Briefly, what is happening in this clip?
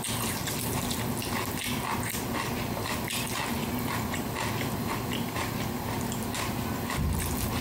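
Close-miked chewing of spoonfuls of bibimbap (rice mixed with seasoned vegetables), with scattered sharp clicks over a steady low hum.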